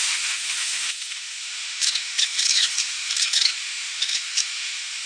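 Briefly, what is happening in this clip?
Street sound from a sidewalk walk sped up twelvefold, so passing traffic becomes a steady high hiss.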